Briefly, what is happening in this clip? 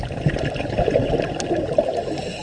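Scuba diver breathing through a regulator underwater.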